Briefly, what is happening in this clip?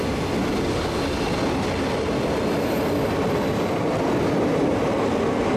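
A Renfe Cercanías electric commuter train pulls out along a tightly curved platform. The motor whine rises in pitch as it gathers speed, and the wheels squeal high on the sharp curve.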